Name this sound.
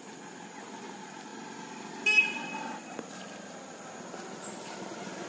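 vehicle horn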